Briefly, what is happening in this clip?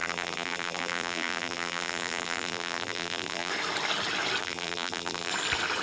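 Smoked beef stew simmering in a wok-like pan.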